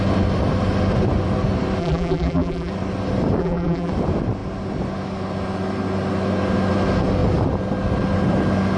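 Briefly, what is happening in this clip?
Caterpillar 7.2L inline-six diesel engine of a Sterling L7500 truck running with a steady note.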